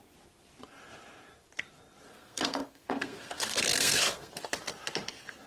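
Double-sided golf grip tape being peeled and handled on a shaft: a rasping tearing sound a little over a second long around the middle, with a few light clicks and taps before and after it.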